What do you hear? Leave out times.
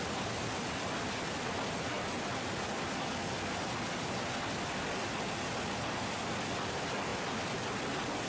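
Steady rush of wash water spraying from hoses and running across the riffled decks of gravity shaking tables and off their edges, an even, unbroken wash of noise.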